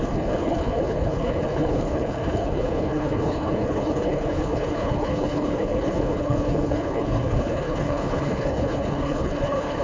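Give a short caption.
Interior of a Moha 220-series electric railcar running at speed, its nose-suspended (tsurikake) traction motors and gears whining with a steady tone over wheel and rail rumble.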